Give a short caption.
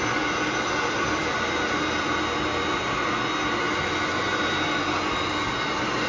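Steam locomotive heard from inside its cab while it rolls slowly: a steady hiss and hum with several held tones.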